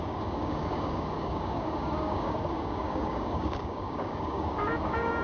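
Aluminum-head 427 cubic-inch V8 of a 1968 Corvette Stingray running steadily while the car cruises, with road noise, heard from the driver's seat.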